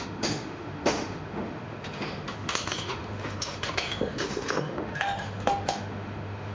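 Metal motorcycle rear shock absorber parts and hand tools clinking and knocking as a shock is assembled by hand, with a few knocks at first and a busy run of clinks from about the middle, stopping near the end.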